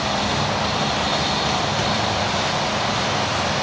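An engine running steadily in the background: an even, low droning hum with no change.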